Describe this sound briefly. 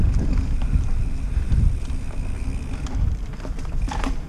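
Mountain bike riding a dirt singletrack: steady wind buffeting on the rider-mounted camera's microphone over the rumble of the tyres, with scattered clicks and rattles from the bike over bumps.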